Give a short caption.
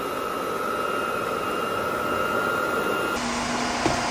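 Roborock Dyad Pro cordless wet-dry vacuum-mop running steadily with a high whine.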